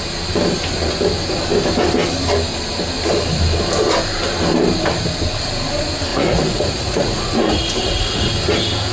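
Wooden spoon stirring and scraping rice flour and water in an aluminium pot, with irregular strokes and knocks against the metal, over a steady hiss from the gas burner heating it.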